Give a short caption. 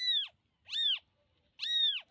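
Newborn kitten crying for its mother.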